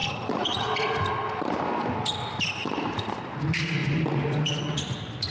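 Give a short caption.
Tennis rally on an indoor hard court.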